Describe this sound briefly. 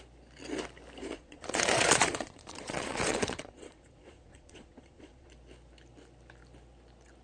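Doritos 3D Crunch puffed corn snacks being bitten and chewed.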